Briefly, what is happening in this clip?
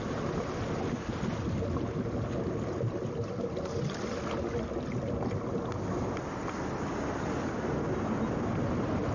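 Ocean sound: a steady rush of waves and surf, with a few faint clicks.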